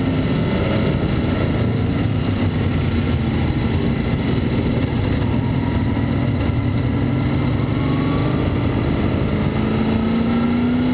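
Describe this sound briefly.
Engine of a winged open-wheel race car at racing speed, heard from on board: a loud, continuous drone whose pitch climbs several times as it accelerates out of the turns.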